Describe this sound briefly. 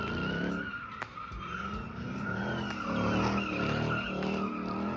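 A car spinning donuts: its tires squeal in one steady high tone while the engine revs underneath.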